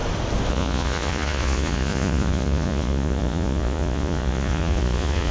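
Motor scooter running along a road, a steady mix of engine and road and wind noise, with a brief swell about a second in, and other traffic in the background.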